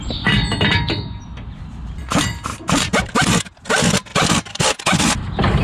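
Pneumatic impact wrench hammering lug nuts onto a truck wheel in several short bursts, with metallic clinks and a brief ring from the nut and rim.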